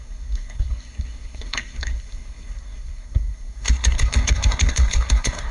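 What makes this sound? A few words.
paintball gun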